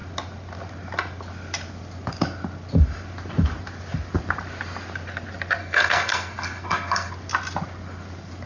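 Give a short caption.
Plastic clicks, taps and clatters from handling a cordless phone base as its base plate is unscrewed and the casing pried open.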